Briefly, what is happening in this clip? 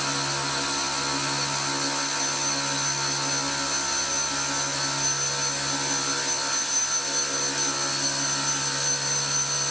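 Industrial circular saw with a Kinkelder blade, a Prosaw Mega CS150S, cutting through a solid stainless steel billet: a loud, steady machine hum and whine with a high hiss.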